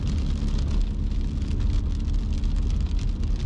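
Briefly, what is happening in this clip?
Inside a moving car on a wet road: steady engine and road rumble with tyre hiss, and light rain ticking on the windscreen.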